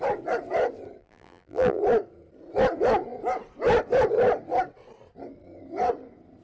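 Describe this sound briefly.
A dog barking and growling in runs of short barks.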